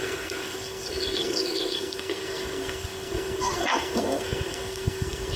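Four-week-old Siberian Husky puppies yipping, with one sharp, loud yip about four seconds in. A steady low hum runs underneath.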